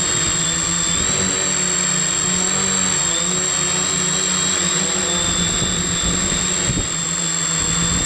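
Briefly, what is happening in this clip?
Multirotor drone's brushless electric motors and propellers whirring steadily, heard from the airframe itself, with a high steady whine above.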